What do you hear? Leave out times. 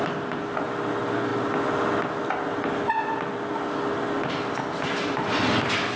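Chalk writing on a chalkboard.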